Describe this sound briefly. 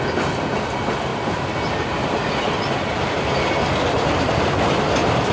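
Loaded freight-train flatcars rolling past close by: continuous wheel-on-rail noise with fine clicking of the wheels over the track.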